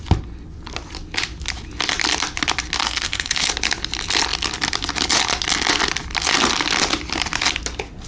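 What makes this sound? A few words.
cellophane wrapper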